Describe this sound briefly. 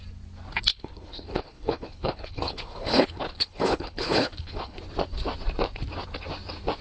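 Close-miked chewing and mouth sounds of someone eating a noodle stew with greens and fish cake: a dense, irregular run of wet clicks and smacks.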